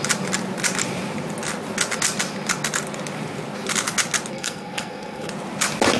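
3x3 plastic speedcube being turned one-handed: quick, irregular clicks of the layers snapping round, with one much louder knock near the end.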